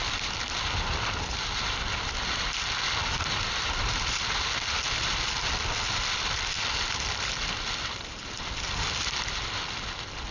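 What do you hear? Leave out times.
Wind buffeting a camera microphone lying in snow.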